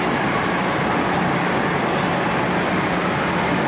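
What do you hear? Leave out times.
Steady, loud din of an indoor water park hall, a wash of water and crowd noise.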